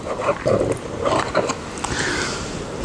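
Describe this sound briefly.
A man chewing a spoonful of rehydrated freeze-dried beef and pasta hot pot, close to a clip-on microphone, with many small irregular clicks and soft rustles.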